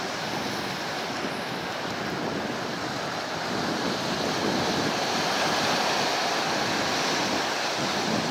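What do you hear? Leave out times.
Sea surf washing in over a rocky, boulder-strewn shore.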